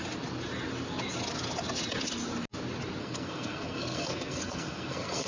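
Clear plastic dome lids being pressed and snapped onto plastic drink cups: a few sharp plastic clicks and crackles, the loudest about one and a half seconds in, with smaller ones later, over a steady low hum.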